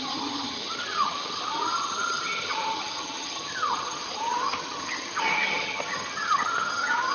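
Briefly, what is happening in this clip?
Forest birds and insects: a steady high-pitched insect drone under many short, down-slurred bird whistles.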